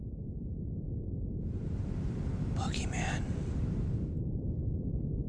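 Dark, low ambient drone swelling in and growing steadily louder, with a breathy whisper rising over it about two seconds in and fading out before four and a half seconds.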